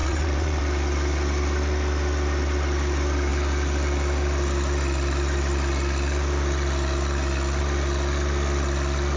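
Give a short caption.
John Deere 1025R compact tractor's three-cylinder diesel engine running loud and steady at a constant speed.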